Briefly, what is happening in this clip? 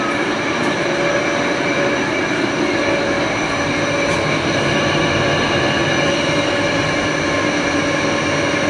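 Pullman-Standard R46 subway car running, heard from inside.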